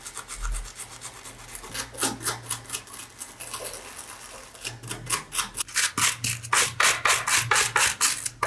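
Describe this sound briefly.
Hand-held wire brush scrubbing rust off a small iron part in rapid back-and-forth strokes.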